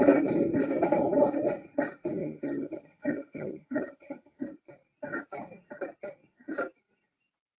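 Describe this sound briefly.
Leopard's sawing call, a series of guttural rasping grunts.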